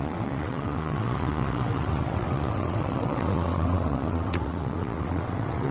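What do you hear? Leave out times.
Steady road traffic noise from cars on a city street, with a low engine hum.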